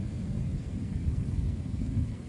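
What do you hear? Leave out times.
Muddy floodwater rushing down a rocky wadi bed: a steady rush of water.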